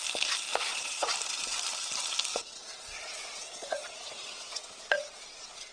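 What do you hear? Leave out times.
Oil sizzling in an iron kadai as shallots, curry leaves and dried red chillies fry for a tempering, stirred with a spoon.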